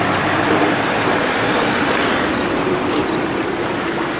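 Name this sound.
ambience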